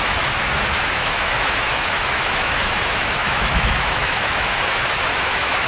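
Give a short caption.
Steady, even rain falling on grass, leaves and puddles.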